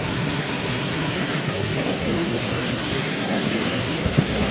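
Hurricane wind blowing in a steady rush, with a brief low rumble of wind on the microphone at the start.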